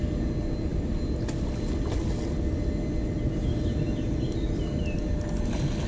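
Steady low rushing noise of a fast-flowing river current close by. Near the end a hooked carp splashes at the surface.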